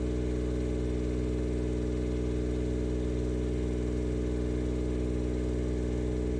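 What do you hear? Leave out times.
Miller Bobcat 250 diesel engine-driven welder running steadily.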